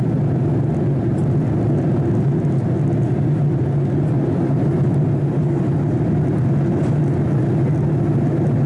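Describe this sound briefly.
Steady, deep drone of a Boeing 787-8 in flight, engine and airflow noise as heard inside the passenger cabin at a window seat.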